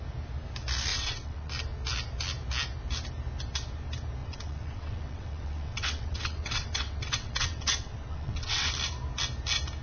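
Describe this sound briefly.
Small precision screwdriver turning screws out of a laptop heat sink and fan assembly: bursts of quick clicks and scrapes as the screws turn and the metal parts shift, over a steady low hum.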